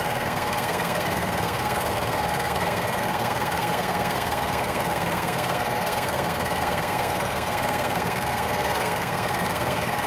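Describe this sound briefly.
Home movie film projector running steadily: an even mechanical whir with a held tone and a fast, regular chatter from the film mechanism.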